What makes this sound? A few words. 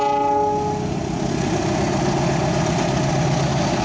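diesel locomotive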